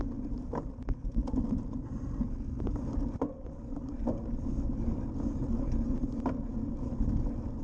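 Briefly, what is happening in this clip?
Cyclocross bike ridden fast over bumpy grass, heard through a GoPro mounted on the bike: a steady rumble of tyres and wind with frequent small rattles and knocks as the bike jolts over the ruts.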